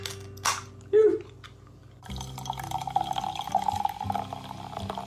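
Ring-pull of an aluminium can of carbonated chuhai snapping open with two sharp cracks, then, from about one and a half seconds in, the drink poured steadily into a glass, splashing and fizzing as it foams.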